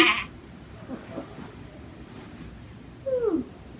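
A child's laugh trailing off in the first half-second, then, about three seconds in, a single short meow-like call that falls in pitch.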